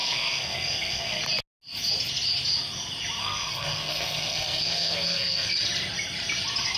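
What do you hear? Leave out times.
Insects chirping in repeated short pulsing trills, with birds calling here and there.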